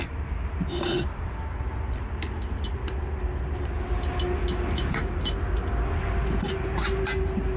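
Screwdrivers prying and scraping against a small steel wheel rim and rubber tyre bead, with irregular metallic clicks and clinks, over a steady low rumble.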